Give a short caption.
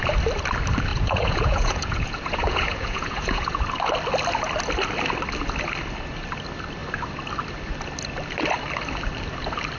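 Kayak being paddled: water splashing and dripping around the paddle and hull, with many small irregular splashes and knocks.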